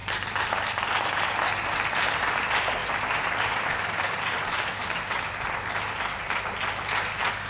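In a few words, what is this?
crowd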